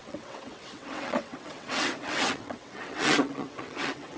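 Rigid cardboard gift box being opened, its lid rubbing and scraping against the base as it is worked off: a run of short rubbing swishes over the last three seconds, the loudest at the very end.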